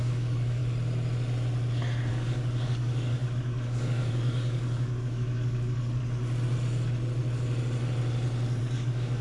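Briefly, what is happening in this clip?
A cobbler's finishing machine running steadily with a strong low hum while a boot's sole edges are buffed to a shine.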